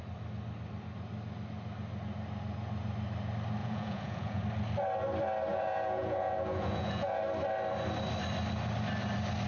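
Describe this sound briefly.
Norfolk Southern double-stack intermodal freight train approaching behind two diesel locomotives, their engines a steady drone that grows louder as they near.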